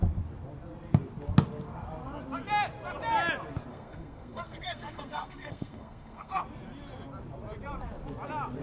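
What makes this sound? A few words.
referee whistle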